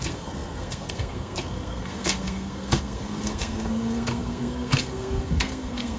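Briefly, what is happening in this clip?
Soil being tilled by hand in a garden bed: irregular clicks and scrapes of a tool working the dirt.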